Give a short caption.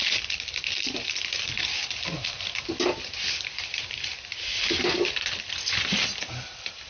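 Kitchen handling sounds: a plastic food packet crinkling, dry grains pattering into a metal bowl, and scattered clinks and knocks of pots and utensils.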